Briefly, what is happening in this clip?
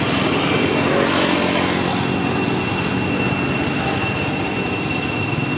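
Steady outdoor background noise with a constant high-pitched whine over it; no monkey calls stand out.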